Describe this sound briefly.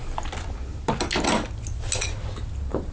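Close-up eating sounds: sipping and chewing dumpling soup.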